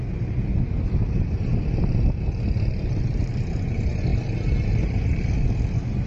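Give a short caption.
Steady low rumble of road traffic from the busy streets around the monument, with no distinct single event standing out.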